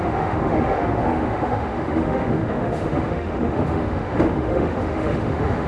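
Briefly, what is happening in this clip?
Electric commuter train running at speed, heard from inside the front car: a steady rumble of wheels on rail.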